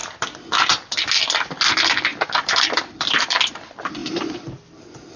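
Foil wrapper of a block of cream cheese crinkling as it is peeled open, a string of faint crackles and rustles over about three seconds, followed by a softer scrape.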